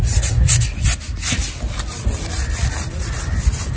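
A long knife slicing and scraping through a stingray's flesh along the skin, in several irregular strokes.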